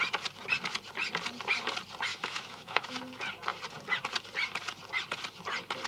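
Playing cards being drawn from a dealing shoe and laid on a felt blackjack table: a faint, quick run of clicks and snaps, with small high squeaks among them.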